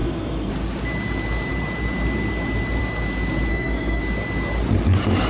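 Testo 770-3 clamp meter's continuity beeper sounding one steady high beep for nearly four seconds, starting about half a second in: the test leads across the fuse holder and fuse read a closed circuit. A few short knocks follow near the end.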